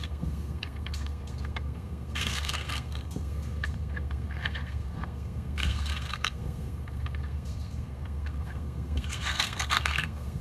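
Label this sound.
metal pins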